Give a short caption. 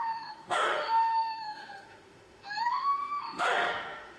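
A puppy howling and whining through television speakers: a run of high, falling whines.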